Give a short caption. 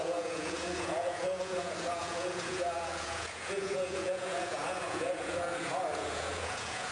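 Electric 1/10-scale 2WD RC buggies with 17.5-turn brushless motors racing on an indoor dirt track, motors whining and rising and falling with throttle, under steady indistinct talking.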